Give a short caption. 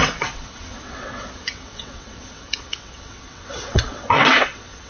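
Small metal clicks and taps of steel tweezers handling brass lock pins from a Sargent cylinder in a plastic pinning tray.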